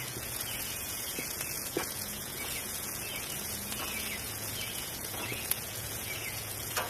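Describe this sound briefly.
Noodles and sliced peppers and onions sizzling on a Blackstone flat-top griddle.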